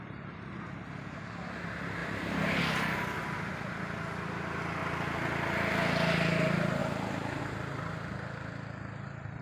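Road traffic passing: two vehicles go by one after the other, each a hum and tyre noise that swells and fades. The first peaks about two and a half seconds in, and the second, louder and longer, about six and a half seconds in.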